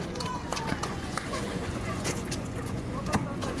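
Outdoor basketball play on a concrete court: players' running footsteps and a basketball bouncing make scattered, irregular knocks over a steady background, with faint distant voices.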